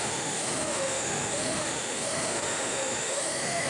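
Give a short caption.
Blade Nano CP X micro collective-pitch RC helicopter's motors and rotors whining, the pitch wavering up and down with throttle.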